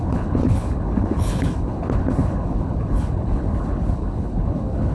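Scattered light clicks of a computer keyboard, a few taps in the first couple of seconds with one sharper click about two seconds in.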